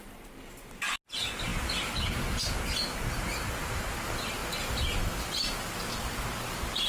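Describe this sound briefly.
Small birds chirping in short, repeated calls.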